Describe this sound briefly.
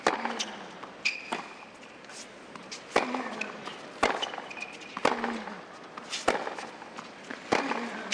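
Tennis rallies on a hard court.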